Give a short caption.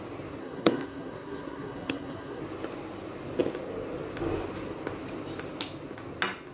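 Pieces of baked clay pot crunching between the teeth as they are chewed.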